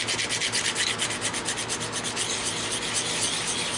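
A small metal part rubbed back and forth on a hand-held sharpening stone, stoning a nipped-off pin stub flush: quick scraping strokes, about six a second, that blur into a steadier rub about two seconds in and stop near the end.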